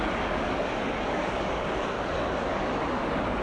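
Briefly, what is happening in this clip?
Jet engines of an Airbus A330-300 airliner coming in to land.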